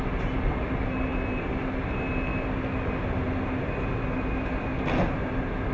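Electric commuter train standing at the platform with a steady hum, a faint high tone sounding on and off; about five seconds in, its sliding doors shut with a single sharp knock.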